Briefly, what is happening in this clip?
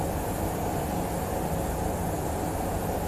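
Gravity-feed air spray gun hissing as paint is sprayed.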